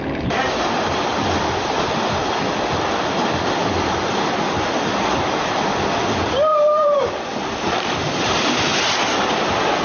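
Water slide and pool water rushing and splashing in a steady wash. A short loud shout rings out about two-thirds of the way through, followed by a bigger splash as a rider hits the pool.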